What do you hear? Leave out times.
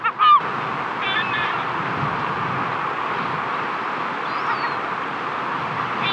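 Steady wash of sea waves on a rocky shore.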